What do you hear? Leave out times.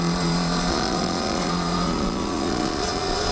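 Mini Cooper S engine heard from inside the cabin while racing, revving up through the gears.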